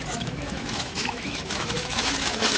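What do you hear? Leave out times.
Steel kitchen utensils clinking and scraping: a metal ladle stirring in a steel pot.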